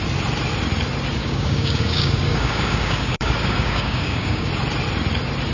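Motor scooter engine idling with a steady low rumble, amid light street traffic; the sound breaks off for an instant about three seconds in.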